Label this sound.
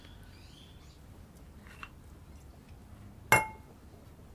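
glass bottle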